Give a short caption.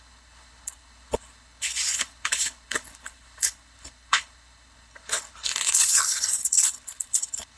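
Handling noises of spice containers and a plastic measuring spoon: scattered clicks and taps.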